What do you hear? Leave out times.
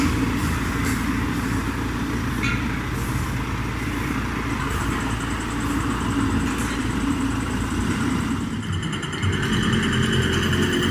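City street traffic: cars running and passing at an intersection, a steady rumble of engines and tyres.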